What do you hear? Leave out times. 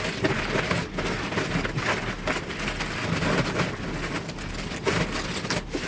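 Cardboard jigsaw puzzle pieces from a 1040-piece Trefl puzzle being broken apart and swept together by hand on a table: a dense, continuous rattle and clatter of many small pieces sliding and tumbling over one another.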